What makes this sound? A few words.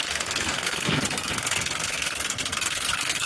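umbrella crank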